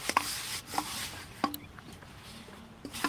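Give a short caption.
Hands mixing and kneading a soft fishing-bait mix in a steel plate: fingers squishing and rubbing the mix, with a few sharp clicks against the metal.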